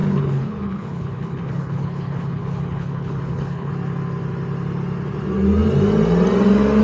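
Engine of an M113-type tracked armoured vehicle running at low revs as it creeps forward, then revving up and getting louder about five and a half seconds in as it pulls away.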